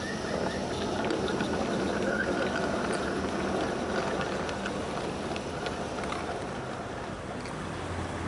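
G-scale model freight wagons rolling past on garden-railway track, with irregular sharp clicks from the wheels on the rail over a steady hiss; the sound swells slightly as the wagons pass and then eases.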